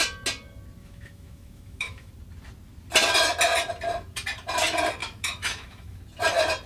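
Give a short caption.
Titanium percolator's lid and pot clinking and clattering as they are handled.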